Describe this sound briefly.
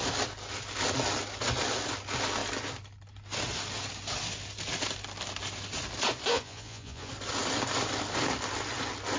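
Plastic air-pillow packaging crinkling and rustling as it is torn off its strip and pressed into a cardboard box, with a few sharp, louder crackles.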